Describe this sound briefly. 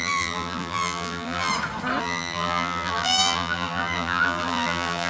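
A nesting colony of Australian white ibis calling: a dense chorus of short, overlapping calls runs throughout, with higher, briefer calls mixed in.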